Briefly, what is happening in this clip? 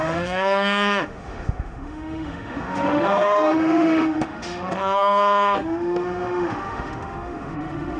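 Many cattle mooing at once in a crowded pen, their calls overlapping and rising and falling in pitch without a break. A few sharp knocks sound among them.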